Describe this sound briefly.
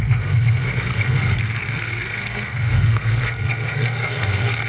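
Demolition derby car engine running loud through open exhaust stacks, a steady low drone with repeated revving up and down.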